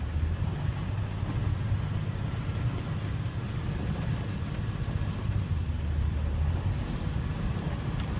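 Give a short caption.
2005 Blue Bird Vision school bus's diesel engine running under way, heard from the driver's seat with road noise and cab rattle.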